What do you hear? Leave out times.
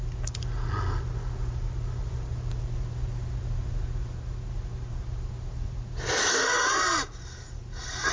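A man's wheezing, gasping breaths acting out an asthmatic struggle for air.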